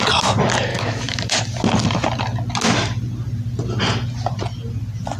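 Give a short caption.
Handling noise as the camera and DVD cases are moved about: irregular clicks, knocks and brief rustles, over a steady low hum.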